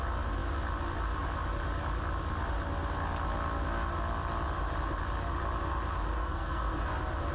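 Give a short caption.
Single-engine piston bushplane's engine running steadily on the ground before takeoff, a constant even drone with no change in power, heard from inside the cockpit.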